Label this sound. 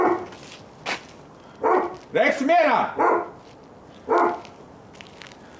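dog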